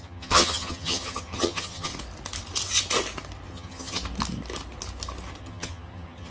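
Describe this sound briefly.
Foil Pokémon booster-pack wrapper crinkling and crackling as it is handled and torn open by hand.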